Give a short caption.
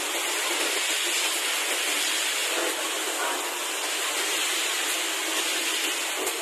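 Water spray jets of an automatic external washer for 5-gallon water bottles, a steady hissing rush of spray as the bottles pass through.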